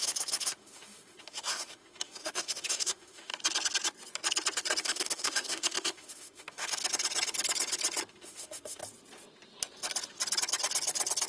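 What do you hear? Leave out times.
Small curved-sole violin maker's plane shaving a laminated cedar canoe paddle blade.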